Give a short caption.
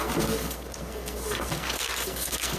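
Tissue paper rustling and crinkling in a cardboard shoebox in irregular bursts as a sneaker is lifted out.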